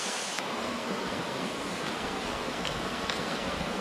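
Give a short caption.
Steady rushing of a flowing river, interrupted by a few cuts.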